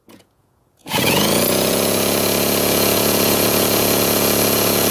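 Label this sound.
drill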